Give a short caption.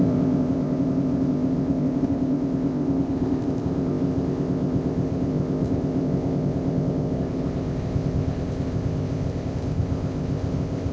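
Stock VW Golf 7 GTD's 2.0-litre four-cylinder turbodiesel, heard from inside the cabin with tyre and road noise, accelerating hard.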